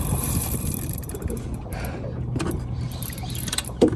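A spinning fishing reel being cranked to bring in a hooked fish, its gears clicking and whirring, with a low steady hum underneath. A sharp thump sounds right at the start, and a knock near the end.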